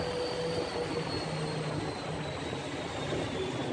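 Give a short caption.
Test Track ride vehicle speeding up the high-speed run to about 65 mph.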